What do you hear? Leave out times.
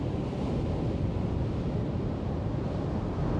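Sea surf washing onto a small sandy beach, a continuous rush that swells and eases several times, with wind buffeting the microphone.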